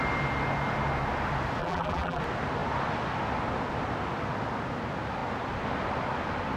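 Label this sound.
phone notification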